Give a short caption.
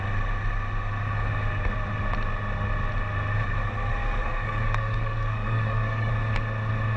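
BMW K1300S's inline-four engine running steadily under way, heard from on the bike.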